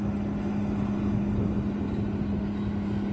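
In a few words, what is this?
diesel engine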